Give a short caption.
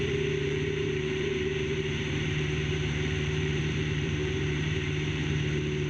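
Citabria 7ECA's four-cylinder Lycoming engine and propeller running steadily in flight, heard from outside the cabin with a steady rush of air.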